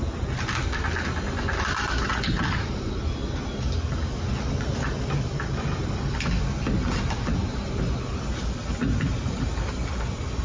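Light, scattered clicks and taps of a smart lock's interior assembly being handled and fitted against a door while its wire is routed, with a cluster of louder clicks about one and a half to two and a half seconds in.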